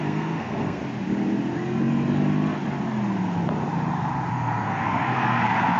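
2000 Pontiac Trans Am's LS1 V8, breathing through BBK long-tube headers, an off-road Y-pipe and an aftermarket cat-back exhaust, accelerating from a distance. Its note climbs in pitch twice with a shift between, then drops as it eases off. The car grows louder near the end as it approaches.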